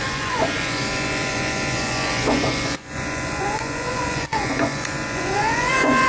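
Electric pet clippers buzzing steadily as they shave through matted cat fur, while the cat lets out three drawn-out, rising-and-falling yowls, the longest near the end: a cat in discomfort as the mats pull on her skin.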